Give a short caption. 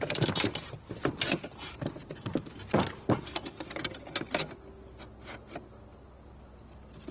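Rusty Manley mechanical floor jack's mechanism being worked by hand, giving irregular metal clicks and clanks in clusters with short pauses.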